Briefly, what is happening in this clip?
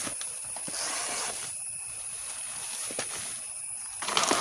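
Layers of a banana pseudostem being pulled apart and peeled back by hand.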